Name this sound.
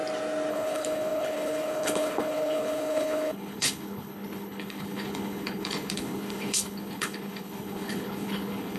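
handling clicks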